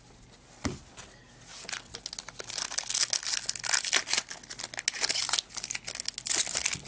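Foil wrapper of an Upper Deck Black Diamond hockey card pack crinkling and tearing as it is opened by hand. A single knock comes about half a second in.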